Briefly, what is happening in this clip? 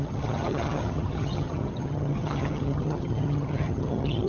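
Swimming-pool water lapping and splashing as a swimmer swims through it, with wind buffeting the microphone at the pool's edge.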